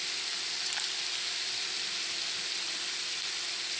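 Onion paste frying in oil in a non-stick kadhai: a steady, even sizzle, with whole spices just tipped in. There is one faint click about a second in.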